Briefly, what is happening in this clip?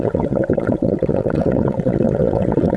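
Scuba regulator breathing heard underwater: long bubbling exhalations broken by short hissing inhalations, about three breath cycles in a slow, steady rhythm.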